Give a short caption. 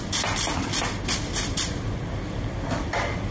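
Aluminium foil crinkling and crackling as it is pressed down over a frying pan as a makeshift lid.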